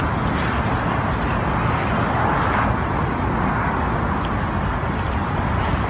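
Steady outdoor city ambience: a distant, even hum of urban traffic with a low rumble, and a few faint ticks.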